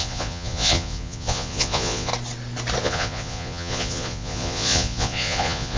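Cardboard laptop box being opened by hand: flaps rubbing and scraping, with a few sharp knocks, one about a second in and the loudest about five seconds in. A steady low hum runs underneath.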